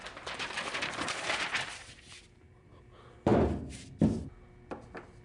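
Stiff brown paper crinkling for about two and a half seconds as a sheet is spread on the workbench. Then two dull thunks, about a second apart, as a red short body hydraulic ram is set down and handled on it, followed by a few lighter knocks.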